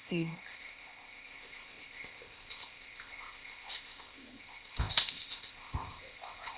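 A boiled balut egg's shell being peeled off by hand, giving small sharp cracks and crackles roughly once a second, with the loudest a little past the middle.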